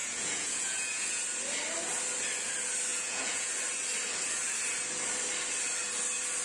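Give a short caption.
Steady, loud high-pitched hiss of a power tool working steel in a metal fabrication shop, with a few scattered knocks.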